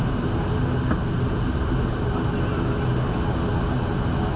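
Turboprop engines of an ATR 72 airliner running steadily after landing, heard inside the cabin as a loud, even drone with a low hum.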